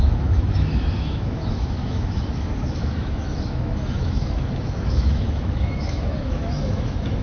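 Outdoor ambience: a steady low rumble with birds chirping here and there.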